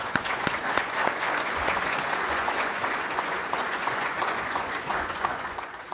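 An audience applauding steadily, the clapping tapering off near the end.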